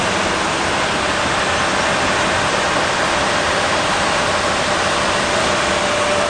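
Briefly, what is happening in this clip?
Steady rush of air and machinery hum with a constant whine over it: the ventilation and systems noise of a parked, powered-up Boeing 767-300 freighter's flight deck.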